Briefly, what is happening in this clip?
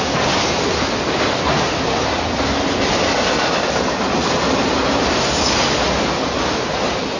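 Norfolk Southern freight train of autorack cars rolling past.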